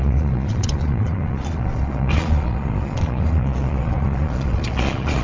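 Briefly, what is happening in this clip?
Small metallic clicks and clinks as new brake pads and their clips are worked into a front brake caliper bracket.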